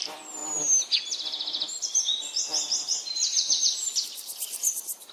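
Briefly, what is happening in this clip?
Birds calling.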